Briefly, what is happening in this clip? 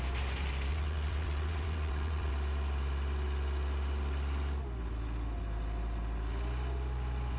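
Telehandler diesel engine running under load, its pitch rising and falling again and again as the throttle is worked while the machine drives through snow.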